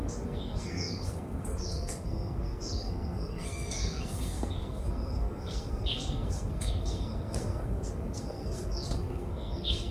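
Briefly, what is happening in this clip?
Birds chirping.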